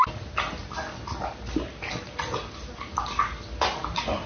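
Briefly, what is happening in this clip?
Newborn puppies nursing: wet suckling and smacking sounds and small grunts.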